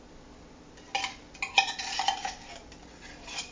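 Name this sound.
fork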